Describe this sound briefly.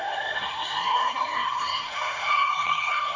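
Emergency vehicle sirens.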